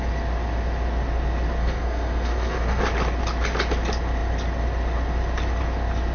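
A steady low hum runs under everything, with paper fast-food burger wrappers and a paper bag crinkling and rustling for a couple of seconds around the middle as hands dig through them.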